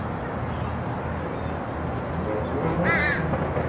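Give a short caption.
Bald eagle calling.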